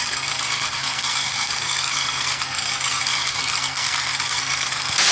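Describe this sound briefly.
Pressure-washer jet spraying water onto a television's circuit board and plastic cabinet, a steady hiss with the machine's motor humming underneath.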